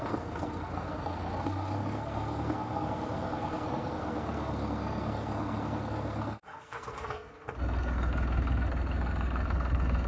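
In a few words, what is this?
engine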